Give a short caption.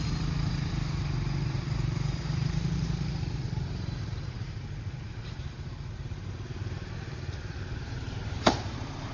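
Road traffic passing: motorbike and car engines running by.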